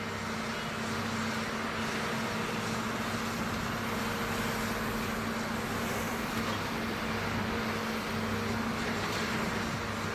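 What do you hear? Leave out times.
Volvo crawler excavator's diesel engine and hydraulics running steadily under load while it digs soil and loads a dump truck, with a steady hum. A few sharp metallic clanks from the bucket and boom stand out over it.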